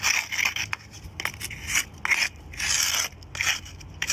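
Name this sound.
joint raker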